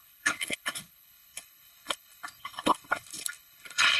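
Small plastic Lego pieces being handled and snapped together, giving scattered light clicks and taps, followed near the end by one louder sharp knock.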